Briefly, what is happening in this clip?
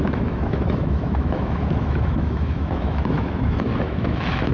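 Fireworks and firecrackers going off continuously, many overlapping pops and bangs at irregular intervals over a steady low background din.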